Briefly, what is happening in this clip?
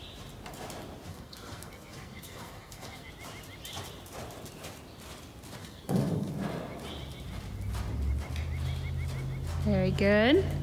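Horse trotting on soft arena sand, its hoofbeats faint and muffled.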